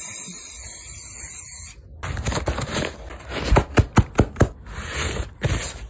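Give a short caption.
Aerosol spray paint cans hissing in repeated long bursts that start and stop sharply, with two runs of quick short spurts.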